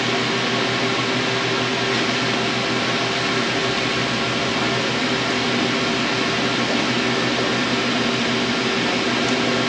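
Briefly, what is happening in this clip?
Steady mechanical hum, like a running fan or air-conditioning blower, with a low steady drone and a few faint clicks over it.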